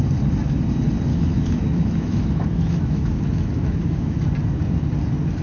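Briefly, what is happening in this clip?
Steady low rumble of an Airbus A319's CFM56 engines and airflow heard inside the passenger cabin, with no rise or fall in pitch and a few faint ticks.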